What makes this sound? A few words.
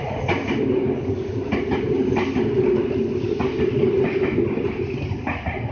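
train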